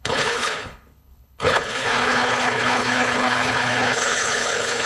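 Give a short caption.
Countertop blender blending a green smoothie.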